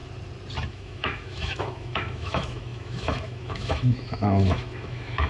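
Chef's knife slicing mushrooms on a plastic cutting board: irregular sharp taps as the blade hits the board, about eight strokes.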